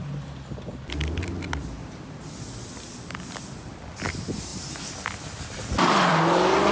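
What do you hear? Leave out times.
Dodge Challenger SRT Hellcat's supercharged V8 revving hard while the rear tires spin and squeal in a burnout and donuts, the squeal wavering up and down in pitch.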